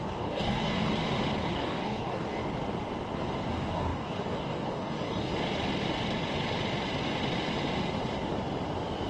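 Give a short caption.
KTM 1290 Super Adventure's V-twin engine running at road speed, under a steady rumble of wind and tyres on gravel. The engine note stands out and fades again several times as the throttle changes.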